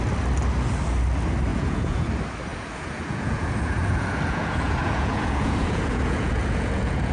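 Steady city road traffic, with engine rumble and tyre noise. A car passing close swells in the middle of the clip, about three and a half to four and a half seconds in.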